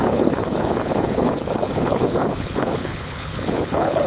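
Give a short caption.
1974 International Harvester L800 truck engine running, growing louder as the truck comes closer.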